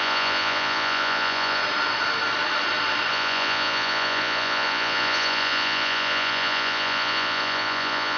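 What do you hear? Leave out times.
Boeing 747-400's four turbofan jet engines running at taxi power.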